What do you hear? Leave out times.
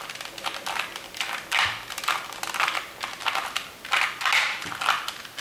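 Plastic 2x2 mini Rubik's cube being twisted quickly by hand, its layers clacking in uneven runs of clicks.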